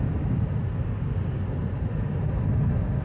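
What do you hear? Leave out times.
Steady low rumble and hiss of a moving vehicle, heard from inside it.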